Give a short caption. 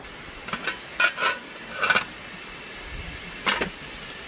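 Clinks and knocks of a porcelain teapot and brass kettle being handled and set down: several short ringing clinks.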